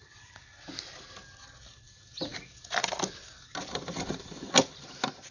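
Clicks and scraping of a plastic jar being handled and its plastic screw lid pressed on and turned shut, with snake tongs knocking against the jar. The clatter starts a little under two and a half seconds in, with one sharp click about four and a half seconds in.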